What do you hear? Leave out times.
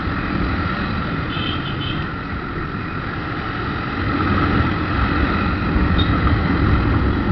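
Motorcycle riding through city traffic, its engine and road noise running steadily as heard from a bike-mounted camera.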